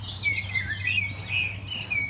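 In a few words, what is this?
bird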